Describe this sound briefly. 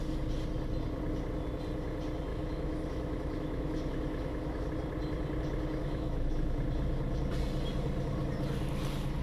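Mercedes-Benz Citaro G C2 articulated bus engine idling steadily while the bus stands still.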